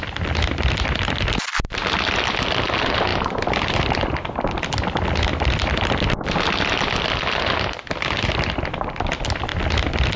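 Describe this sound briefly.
Burning newspaper crackling as the flames eat along its edge, a dense, continuous run of small crackles.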